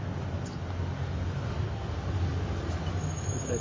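Low, steady outdoor rumble, growing a little louder toward the middle, with a man's voice starting right at the end.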